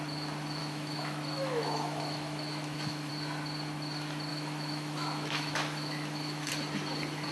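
High-pitched, evenly pulsing cricket-like chirping over a steady low hum, with a few faint knocks about two-thirds of the way through.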